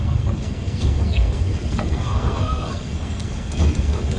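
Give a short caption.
Chicken clucking at intervals.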